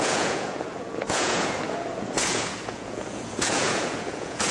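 Aerial fireworks bursting overhead: five sharp bangs about a second apart, each trailing off before the next.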